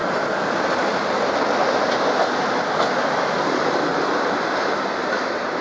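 CSR passenger coaches rolling past on the rails, a steady rushing rumble of wheels on track with a few faint clicks.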